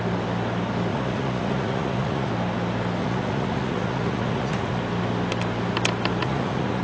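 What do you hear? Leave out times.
A steady mechanical hum with an even hiss, as from a running electric motor or fan.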